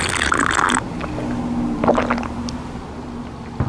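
A person drinking juice from a bottle: gulping and swallowing in the first second, then quieter mouth and lip sounds with a small click near the end.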